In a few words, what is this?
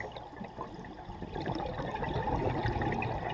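scuba bubbles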